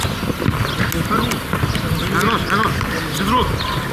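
Outdoor football play on a grass pitch. Scattered sharp knocks from the ball being kicked and players' feet are heard, with the strongest about a second in. Faint players' voices call out in the second half.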